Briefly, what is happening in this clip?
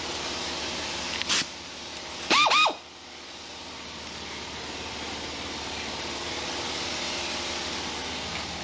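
Steady whooshing background noise.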